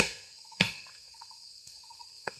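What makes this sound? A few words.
chopping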